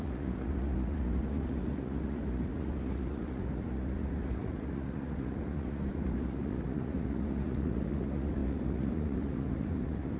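Steady low rumbling background noise with no clear single source, even in level throughout.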